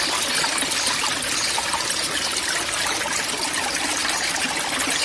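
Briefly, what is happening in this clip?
A thin waterfall trickling and splashing steadily down a rock face, heard faintly as an even rush of water.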